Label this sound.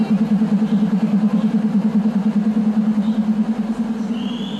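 train engine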